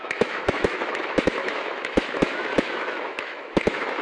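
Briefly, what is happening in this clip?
Fireworks display.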